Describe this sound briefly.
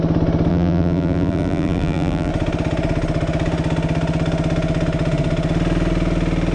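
Suzuki RM-X450Z dirt bike's single-cylinder four-stroke engine running steadily, its pitch barely changing, as the bike is ridden slowly over rough trail.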